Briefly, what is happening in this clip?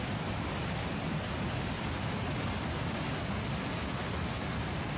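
Flooded river in full spate thundering past: a steady, unbroken rush of fast, turbulent floodwater.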